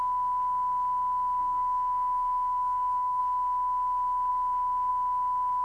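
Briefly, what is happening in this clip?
A TV station's off-air test tone: one steady, unwavering beep sent with the colour bars.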